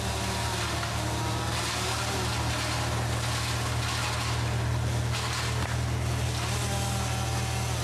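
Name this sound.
diesel engine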